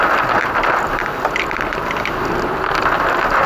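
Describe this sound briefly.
Car driving in rain, heard from inside.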